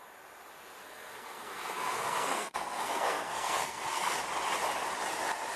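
CrossCountry Voyager diesel multiple unit approaching and running through the station at speed. The noise of wheels on rail grows steadily, peaks as the coaches pass close by with a regular clatter, and has a split-second break about two and a half seconds in.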